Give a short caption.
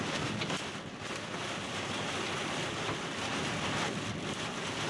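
Heavy rain beating on a car's windshield and roof, heard from inside the moving car: a loud, steady downpour.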